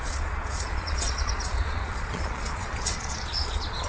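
Outdoor ambience: small birds chirping in short, high phrases, about a second in and again near the end, over a low steady rumble.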